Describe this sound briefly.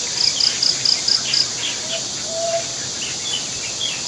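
A steady high insect drone.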